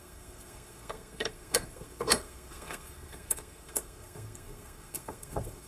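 Light, irregular metal clicks and taps from small steel press tooling being handled and an Allen key working the set screw in an arbor press ram. The clicks come at uneven intervals, the loudest about two seconds in.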